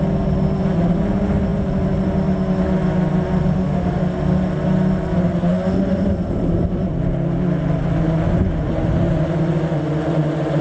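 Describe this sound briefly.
Blade 350 QX quadcopter's four electric motors and propellers buzzing in flight, heard close up from the camera mounted on the drone. A steady, loud hum whose pitch wavers up and down as the throttle changes.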